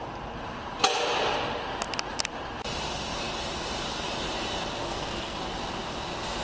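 Steady city street traffic noise, a low rumble of passing vehicles. About a second in there is a sharp click, followed by a brief louder stretch with a few more clicks. Just before three seconds the sound cuts off abruptly and the traffic rumble carries on.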